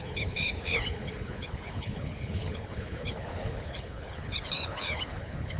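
Waterbirds calling: a quick cluster of short, high, downward-curving notes about half a second in and another just before the fifth second, with scattered single calls between, over a steady low rumble of wind on the microphone.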